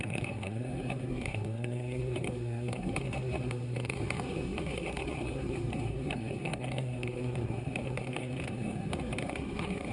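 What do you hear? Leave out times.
ATV engine running under way on a rough dirt trail, heard from on the machine, its pitch rising and falling with the throttle, with many short knocks and rattles from the bumps.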